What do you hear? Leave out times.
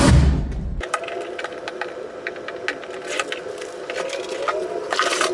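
Packaging being handled: light rustles, scrapes and clicks of cardboard and plastic-wrapped parts.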